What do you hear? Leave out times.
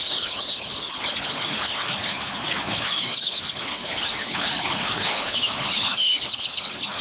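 A large flock of great-tailed grackles calling all at once: a dense, unbroken chatter of squeaks and clicks, with a few rising whistles standing out.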